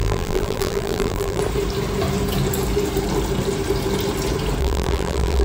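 Mutton sizzling as it fries in ghee in an open aluminium pressure cooker over a low gas flame, with a steady hiss and a few faint crackles. The cooking water has almost boiled off, so the meat is now frying in the fat.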